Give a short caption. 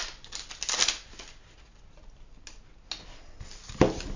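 Foil trading-card pack wrapper and cards rustling as they are handled, in a few short crinkling bursts.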